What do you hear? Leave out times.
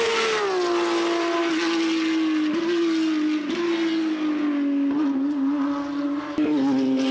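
Porsche 991.2 GT3 Cup's 4.0 L flat-six racing engine at full throttle on a hillclimb, its note repeatedly rising and dropping as the car accelerates and passes.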